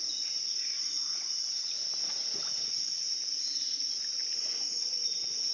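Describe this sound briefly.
Insect chorus holding a steady high-pitched drone on two pitches.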